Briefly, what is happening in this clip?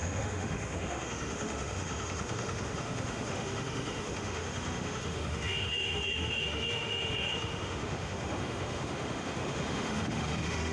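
Busy street traffic noise with a steady rumble.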